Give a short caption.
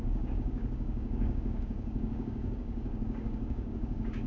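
Commercial coin-operated tumble dryers running: a steady low rumble and hum with an even drone.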